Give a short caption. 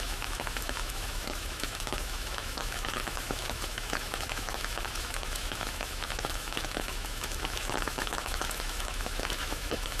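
Rain on an umbrella: a steady patter with many single drops tapping on the canopy at irregular intervals.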